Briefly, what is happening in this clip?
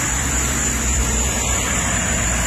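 A steady, high-pitched insect drone.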